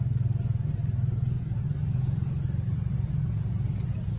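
Steady low rumble, with a few faint clicks and a brief thin high chirp near the end.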